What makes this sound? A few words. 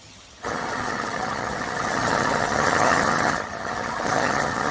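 motor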